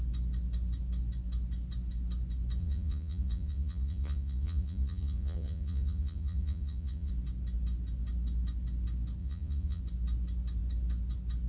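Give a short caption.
Hand-wound mechanical movement of a German porcelain-cased clock ticking steadily and fast, over a steady low hum.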